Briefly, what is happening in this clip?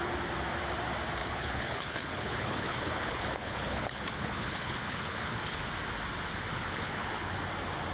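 Steady roar of highway traffic passing beneath a caged footbridge, with a few light clicks.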